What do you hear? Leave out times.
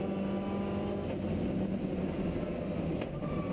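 Race car engine heard from inside the cockpit on a flying time-attack lap, its pitch climbing and dropping again and again as it accelerates, shifts and slows for corners.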